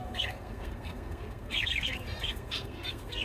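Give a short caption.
Small pet birds chirping in short, scattered calls.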